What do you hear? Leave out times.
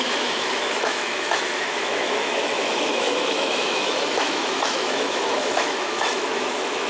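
SNCF Corail passenger coaches rolling past at a steady pace.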